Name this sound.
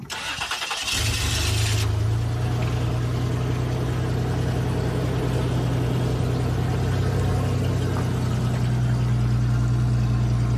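car engine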